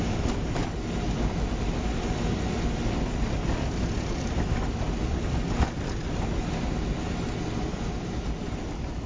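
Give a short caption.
A motor vehicle running steadily, with a low engine and road rumble.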